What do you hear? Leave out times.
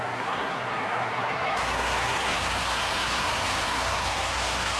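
Turbocharged LS VTEC four-cylinder in an Acura Integra running steadily at idle, with no revving.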